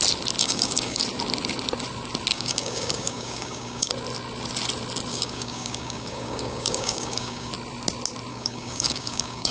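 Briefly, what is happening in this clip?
Stainless steel watch bracelet being handled by hand.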